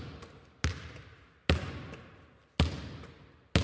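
A basketball bouncing on a hard court about once a second, five bounces in all, each hit sharp and echoing as it dies away.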